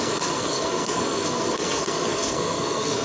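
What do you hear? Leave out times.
Thick pineapple catfish curry bubbling in an aluminium pot on a gas burner, a steady simmering hiss.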